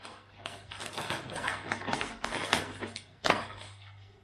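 Plastic and paper packaging crinkling and rustling in irregular crackles as a small lure packet is handled and opened by hand, with one sharper crackle about three and a half seconds in.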